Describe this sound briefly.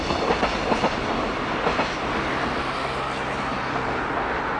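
Container wagons of a JR Freight train (Koki flatcars) rolling past, their wheels clacking over rail joints.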